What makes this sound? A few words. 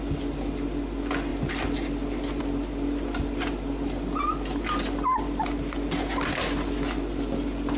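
puppy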